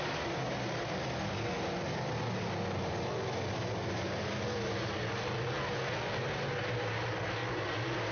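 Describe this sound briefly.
A pack of dirt late model race cars running laps together, their V8 engines making a loud, steady drone that rises and falls slightly as the cars pass.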